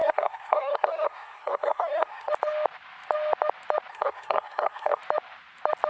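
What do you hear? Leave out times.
Morse code (CW) tones from a QRP transceiver.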